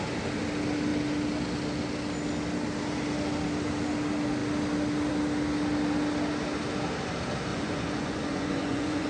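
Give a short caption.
Steady open-air background noise with a steady low hum running under it, the hum dropping out briefly a few times.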